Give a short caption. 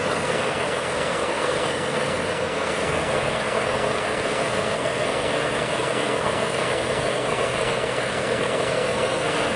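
Claas Xerion 4000 tractor's engine running steadily as it pushes chopped maize silage up the clamp with its front blade, with a steady whine over the engine note.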